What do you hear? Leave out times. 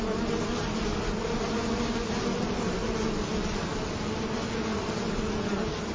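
Many honey bees buzzing at their hive entrance as they fly in and out, a steady low hum of wingbeats from many bees at once.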